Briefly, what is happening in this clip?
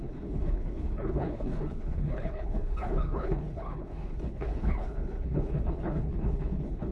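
Keisei AE100-series electric train running, heard from inside the passenger car: a steady low rumble and hum with irregular clicks and knocks from the wheels on the track, and a few short high squeals.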